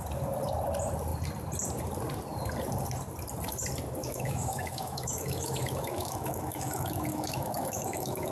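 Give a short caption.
Water trickling and dripping steadily into a small garden pond from a rock waterfall, with a bird chirping over and over.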